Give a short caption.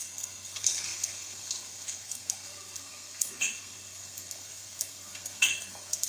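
Chinese crackers frying in hot ghee in an aluminium karahi, a steady sizzle, with a wire-mesh skimmer clinking and scraping against the pan's metal side at irregular moments as they are stirred and lifted out.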